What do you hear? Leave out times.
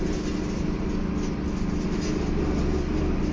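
Inside a moving Ikarus E94.53 intercity bus: the diesel engine drones steadily under constant road rumble.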